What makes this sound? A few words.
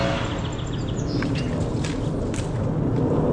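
engine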